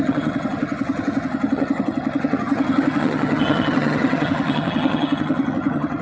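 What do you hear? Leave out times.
Twin-piston air compressor driven by a 2 HP single-phase Crompton electric motor, running steadily with a rapid, even pumping pulse.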